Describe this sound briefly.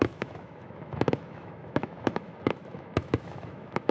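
Fireworks display.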